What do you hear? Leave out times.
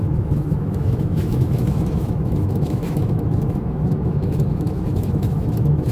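Car travelling on the road: a steady low rumble of engine and tyre noise.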